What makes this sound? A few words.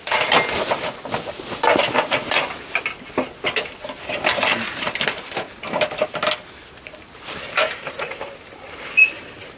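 steel target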